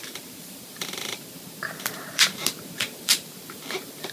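A brief buzzy rattle about a second in, then a quick run of five sharp clicks over just over a second, the second click the loudest.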